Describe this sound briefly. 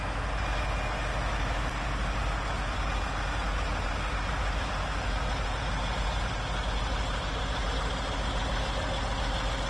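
Several parked semi-trucks' diesel engines idling together in a steady low rumble.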